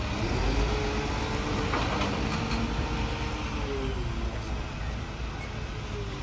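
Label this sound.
garbage truck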